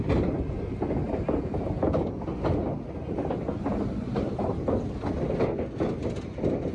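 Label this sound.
street traffic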